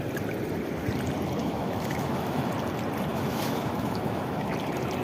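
Chambal river water flowing and lapping among the rocks at the bank, a steady low rush.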